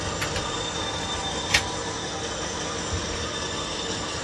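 Model train running along the layout's track: a steady mechanical running noise with a couple of light clicks about half a second in and one sharp click a little under two seconds in.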